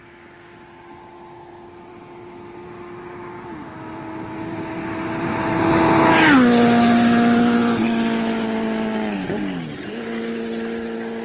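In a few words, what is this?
motorcycle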